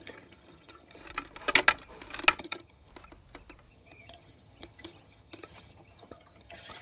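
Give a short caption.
Scattered clicks and knocks of metal parts on a makeshift steel lift rig being worked by hand.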